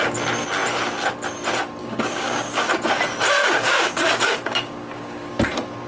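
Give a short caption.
Hand tools and parts of a Stihl TS400 cutoff saw being handled during reassembly: scattered clicks, knocks and rubbing of metal and plastic parts.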